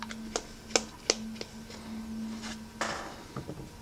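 Light, sharp clicks and taps from small fly-tying tools being handled and set down, about seven in all and irregularly spaced, over a faint steady low hum.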